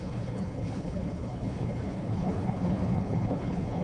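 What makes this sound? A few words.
storm wind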